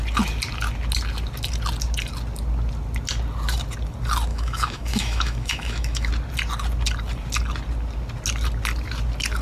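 Close-miked chewing of raw cucumber spears by two people, with many irregular sharp wet mouth clicks, over a steady low hum.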